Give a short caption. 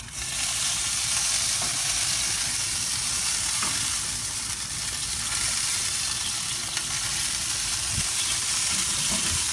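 Sausage-wrapped stuffed jalapeños sizzling steadily on a smoker grate as fat renders.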